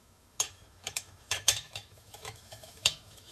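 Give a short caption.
Stainless steel percolator parts clinking and knocking together as the pot is assembled.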